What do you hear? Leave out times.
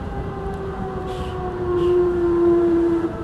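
Odakyu 1000 series electric train's inverter and traction motors whining from inside the passenger car: several tones fall steadily in pitch as the train slows for its next station. A low rumble of wheels on rail runs underneath.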